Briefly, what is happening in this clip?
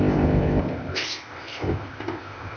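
A large belt-driven circular saw for cross-cutting logs runs steadily.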